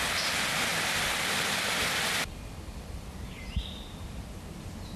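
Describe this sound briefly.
Outdoor ambience.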